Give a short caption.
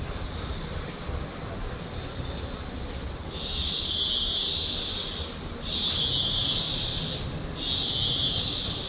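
Steady high-pitched chorus of rainforest insects.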